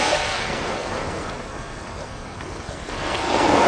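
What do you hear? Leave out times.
Ocean waves breaking and washing up on a beach.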